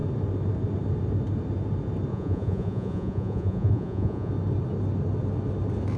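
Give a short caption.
Steady low drone of an ATR 72-600's turboprop engines and six-blade propellers, heard inside the passenger cabin during the climb after takeoff.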